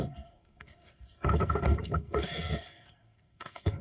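Tarot cards being handled on a table: a cluster of sharp knocks and clicks about one and a half seconds in, then a short rustle of cards sliding against each other, with a few faint clicks near the end.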